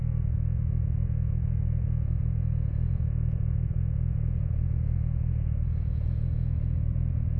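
Vehicle engine idling steadily: a low, even hum that holds one pitch, with no revving.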